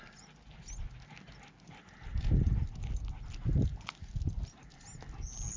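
Two dull low thuds about a second apart, near the middle, with a few faint, short, high chirps scattered around them.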